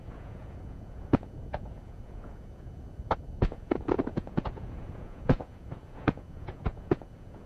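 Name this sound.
fireworks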